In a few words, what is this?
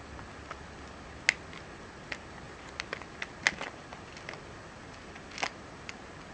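key ring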